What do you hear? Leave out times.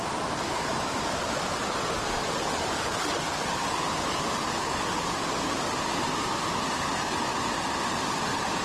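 Creek water running steadily, a continuous rushing noise.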